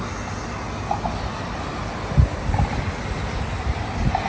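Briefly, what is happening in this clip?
Low, steady outdoor rumble with a few soft thumps.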